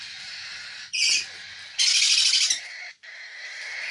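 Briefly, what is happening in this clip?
Hungry hand-fed parrot chicks begging for food: short chirping calls again and again.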